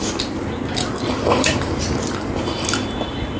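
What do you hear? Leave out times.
Close-up eating sounds: chewing and biting into luchi, soft puffed fried bread, with potato curry, with irregular wet mouth clicks and smacks.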